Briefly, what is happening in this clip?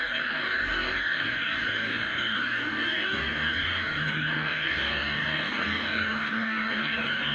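Honda CB750's inline-four engine running under way with heavy wind noise on the microphone.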